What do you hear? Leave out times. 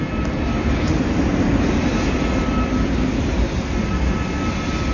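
Steady low rumble of a rail platform.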